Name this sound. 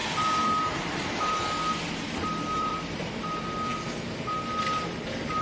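backup alarm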